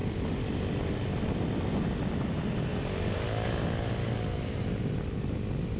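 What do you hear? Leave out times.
Small mini-bike engine running under way, its pitch wavering with the throttle, under heavy wind buffeting on the microphone.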